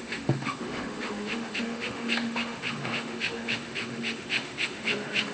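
A dog panting rapidly and steadily, about three quick breaths a second, getting a little louder toward the end.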